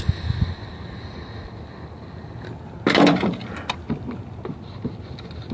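Mini torch held to a cut zip-tie end: a sharp click, then a steady faint hiss of the flame that stops about two and a half seconds later. A brief louder sound follows about three seconds in, then light clicks.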